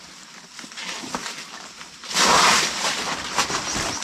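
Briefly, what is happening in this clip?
Crackling, crinkling rustle of dry material being handled, full of small clicks.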